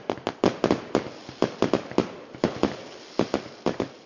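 Fireworks going off: an irregular run of sharp bangs, about five a second, with crackling between them.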